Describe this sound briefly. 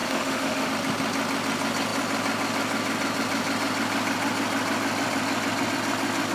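Detroit Diesel 8.2L V8 diesel of an Ottawa YT-30 yard spotter truck idling steadily, its cab tilted up off the engine.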